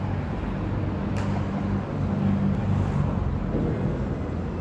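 City street traffic: a steady low rumble with a vehicle engine's hum, swelling slightly in the middle. A single sharp click about one and a half seconds in.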